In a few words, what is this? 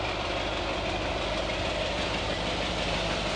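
diesel locomotive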